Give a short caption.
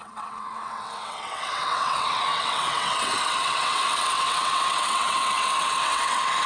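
Electric model trains running on the layout track.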